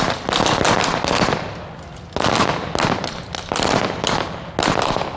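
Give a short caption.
Rifle gunfire with blank ammunition.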